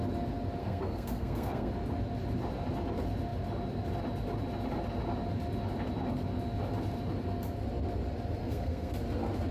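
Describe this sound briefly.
Running noise inside a Russian Railways double-deck passenger coach.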